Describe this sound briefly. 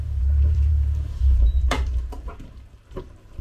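Tongs stirring and scraping a sizzling mix of peppers, tomatoes, onion and bacon in the Ninja Speedi's cooking pot, working the browned bits off the bottom after a splash of stock, with sharp clicks of the tongs against the pot.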